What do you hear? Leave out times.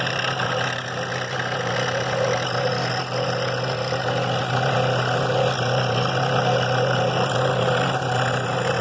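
Scroll saw running steadily, its reciprocating blade cutting through walnut, with a constant low hum under the cutting noise.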